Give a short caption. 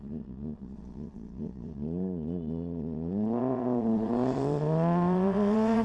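Honda CBR600RR's inline-four engine heard from on the bike.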